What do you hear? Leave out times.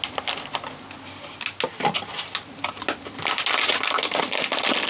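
Packaging being handled during an unboxing: cardboard box handling.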